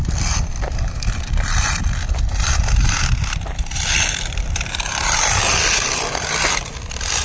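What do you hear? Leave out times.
Small electric RC car running across loose gravel and dirt, its tyres crunching and scraping on the stones, over a steady low rumble.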